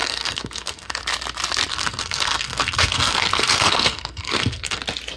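Clear plastic wrapper of a trading card pack crinkling as hands tear it open, a dense crackle that is busiest in the middle and dies down near the end.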